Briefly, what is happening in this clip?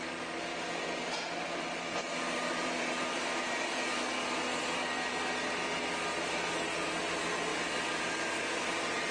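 Steady mechanical whir and hum of a Mazak 510C vertical machining center powered up and running, with several constant tones over an even rushing noise.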